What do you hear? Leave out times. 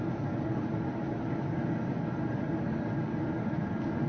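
A Camp Chef SG pellet smoker, lid open, running with a steady, even hum from its fan and fire. A few light knocks come through as the ribs are laid on the grates.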